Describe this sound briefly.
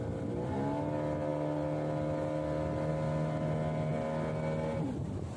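Small boat's outboard motor running under way, with wind and water noise.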